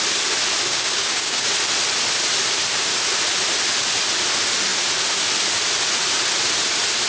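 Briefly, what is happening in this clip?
Waterfall: a steady, even rush of falling water with no rise or fall.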